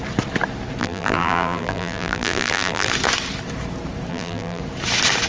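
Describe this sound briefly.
Small plastic bag of round diamond painting drills being handled, the plastic crinkling in several short bursts with scattered clicks.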